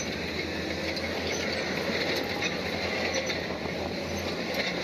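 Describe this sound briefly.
Crawler bulldozer working, its diesel running steadily while the steel tracks squeal and clank.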